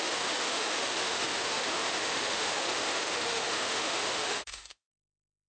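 Waterfall pouring, a steady hiss of falling water close by, which cuts off suddenly about five seconds in.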